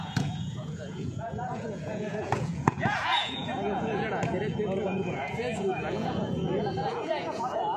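Players and spectators chattering and calling out over a volleyball rally, with a few sharp slaps of hands striking the ball, the loudest about three seconds in.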